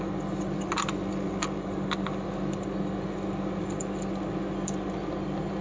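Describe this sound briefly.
Small plastic building bricks clicking and rattling as they are handled and pressed together, in scattered sharp clicks with a short flurry of them early on, over a steady low hum.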